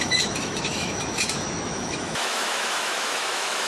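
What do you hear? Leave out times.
MSR WhisperLite International liquid-fuel camping stove burning at full flame with a steady rushing roar, with a few light metallic clinks near the three-quarter mark.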